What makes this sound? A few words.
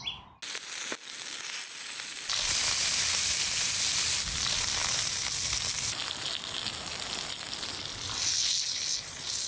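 cricket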